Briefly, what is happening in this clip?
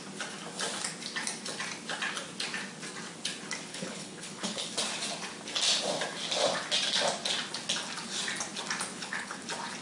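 Dog eating from a metal bowl through a mesh muzzle.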